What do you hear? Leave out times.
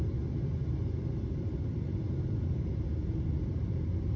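Jet airliner's engines at takeoff thrust, heard from inside the cabin over the wing: a loud, steady, low rumble as the aircraft leaves the runway and climbs.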